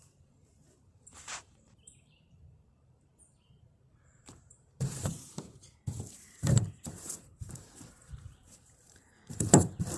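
Rustling and knocks from handling sand-filled plush lizard toys on a table: a few faint clicks at first, then a run of rustles and bumps in the second half, the loudest near the end.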